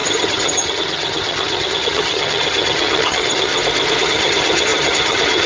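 A 5/16-inch drill bit in a mill's spindle drilling through aluminium under hand feed, running steadily with a fast, even rattle and a high whine. The drill is in an interrupted cut, breaking partly into a recess in the part.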